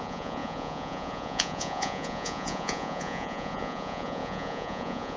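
Steady background hiss with a quick run of about seven small clicks, fading away, about one and a half seconds in, as a plastic lip gloss tube is handled and opened.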